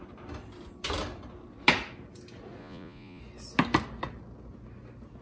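A metal baking sheet is pulled from the oven and set down on a glass-top electric stove: a few sharp clanks and clicks, the loudest just before two seconds in, then two quick clicks about four seconds in.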